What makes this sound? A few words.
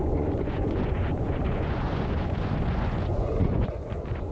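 skateboard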